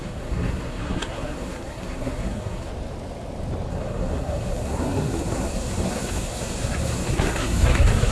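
Mountain bike riding over a rough, stony moorland trail, heard from the bike-mounted action camera: a steady low rumble of tyres and rattling frame, with knocks and clicks from stones, the loudest jolts near the end.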